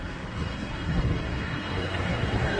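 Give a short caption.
Street traffic: motor vehicles running past.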